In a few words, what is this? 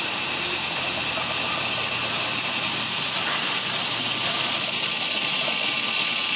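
insects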